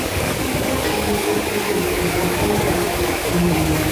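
Steady rushing noise from a circling amusement ride, with faint voices in the background.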